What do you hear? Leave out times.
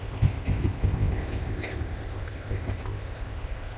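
Shallow, fast river water rushing over rocks in a steady wash, with a few short splashes as a child wades through it.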